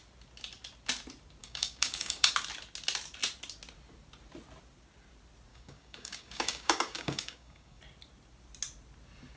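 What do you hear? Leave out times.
Plastic packaging film on a drone's remote controller being picked at by fingers, crinkling and clicking in short, irregular crackles.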